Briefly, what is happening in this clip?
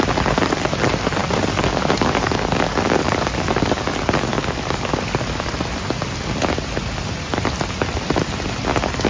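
Heavy rain falling: a steady, dense patter of drops hitting hard surfaces.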